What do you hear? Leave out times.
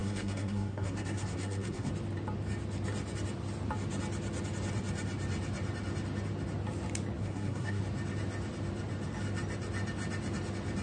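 Colored pencil scratching on paper in fast, continuous back-and-forth shading strokes, over a steady low hum.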